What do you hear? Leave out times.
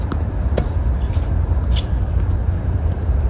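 Tennis ball hit by racquets and bouncing on a hard court: several short sharp pops.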